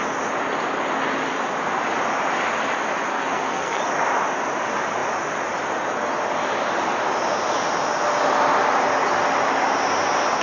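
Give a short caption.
Wind on the microphone and a steady high chirring of insects.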